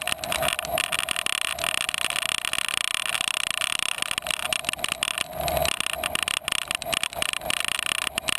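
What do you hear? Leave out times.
Travel noise picked up by an action camera moving along a rough dirt trail: a steady rushing hum from wind and rolling, with frequent small knocks and rattles from bumps in the track.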